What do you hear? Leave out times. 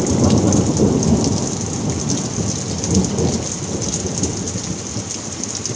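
Thunderstorm: a heavy downpour hissing steadily under almost continuous rolling thunder.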